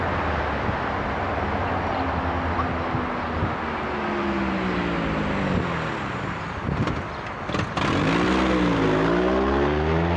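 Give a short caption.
Road traffic at a stop-sign intersection. One car's engine note falls away.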